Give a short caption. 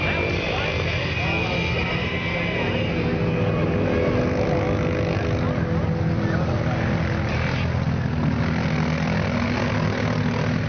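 Several ATV engines revving hard, rising and falling unevenly as the quads churn through deep mud.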